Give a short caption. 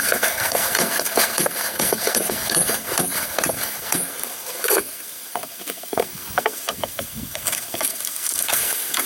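A screwdriver turning out the screws of a chainsaw's plastic top cover, with irregular metal clicks, rattles and scraping as the tool and cover are handled.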